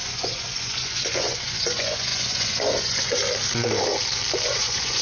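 Adamant creeper stems, shallots and dried red chillies sizzling in oil in a metal kadai while being stir-fried, a steel ladle clicking and scraping against the pan at irregular intervals.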